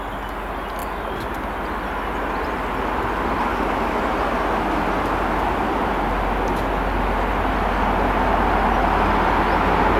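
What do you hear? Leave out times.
Class 175 diesel multiple unit running into the station, its low engine drone growing steadily louder as it approaches and draws alongside.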